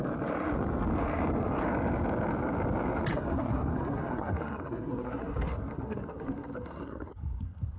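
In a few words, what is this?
bicycle tyres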